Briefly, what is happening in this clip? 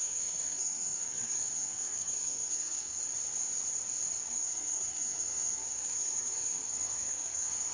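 Dense chorus of insects giving a steady, high-pitched shrill that does not let up.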